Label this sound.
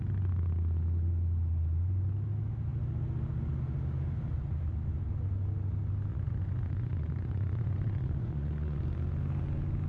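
car engine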